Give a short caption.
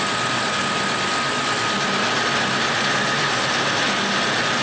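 Metal lathe running under a cut, turning down a solid aluminum bar.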